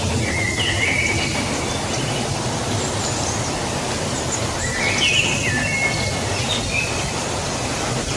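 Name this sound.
songbird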